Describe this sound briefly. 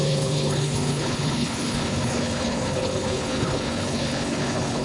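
Pickup truck's engine held at high, steady revs during a burnout, its rear wheel spinning and smoking on the grass. It is a continuous drone that holds its pitch.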